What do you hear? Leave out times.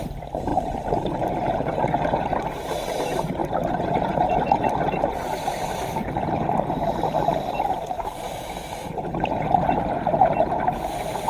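A scuba diver breathing through a regulator, heard muffled underwater.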